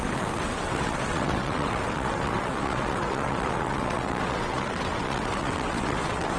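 Hindware 38-litre air cooler running with its fan and water pump on, its air stream blowing straight onto the microphone as a steady, loud rush of wind noise.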